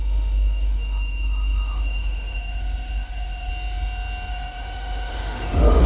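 Horror-film soundtrack drone: a steady low rumble with a few faint sustained high tones over it, easing off slightly before swelling suddenly louder right at the end.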